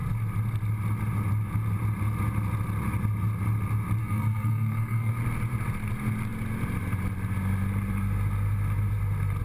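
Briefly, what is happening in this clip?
Road vehicle driving with engine and road noise, the engine note dipping and rising several times as the speed changes.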